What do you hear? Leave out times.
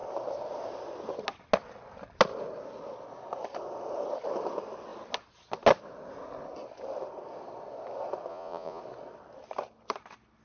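Skateboard wheels rolling over a concrete skatepark in several runs separated by short pauses, with sharp cracks as the board hits the concrete.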